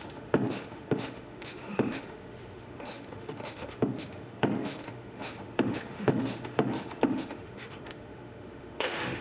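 Socket ratchet clicking in short uneven strokes, about two a second, while backing out the oil drain plug of an ATV engine. A brief rush of noise follows about eight and a half seconds in.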